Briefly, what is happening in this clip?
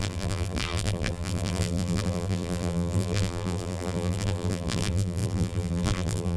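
Wood fire in a fireplace crackling, with irregular sharp pops over a steady low rumble.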